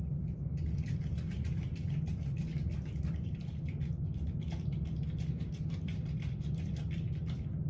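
Makeup setting spray pumped from a mist bottle again and again in short hisses, several a second, stopping about seven and a half seconds in.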